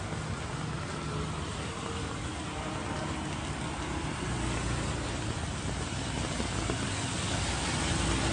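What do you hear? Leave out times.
Street traffic on a rain-wet road: a steady hiss of tyres on wet asphalt and rain.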